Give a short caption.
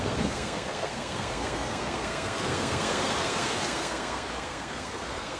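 A steady rushing, hiss-like noise spread evenly from low to high pitch, swelling and ebbing slightly.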